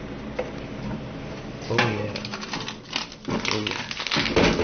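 Sharp knocks and clatters from a snack vending machine's push-flap delivery door as it is pushed open and the snack taken out, the loudest knock about two seconds in, over a low steady hum.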